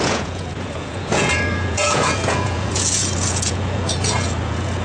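Stainless-steel mixing bowls and a wire rack clinking and clattering as they are handled and set down on a metal counter, several knocks with a brief metallic ring.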